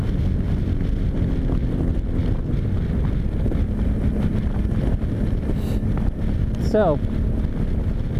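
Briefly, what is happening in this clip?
Steady rush of wind noise on the microphone at road speed, with the Suzuki V-Strom 650's V-twin engine and tyre noise running underneath.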